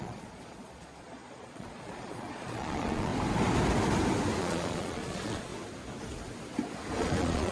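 Ocean surf washing in under a rock arch onto a sand beach. The rush of the waves swells to its loudest about halfway through, eases off, then builds again near the end.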